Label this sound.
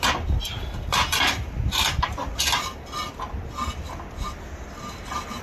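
metal tools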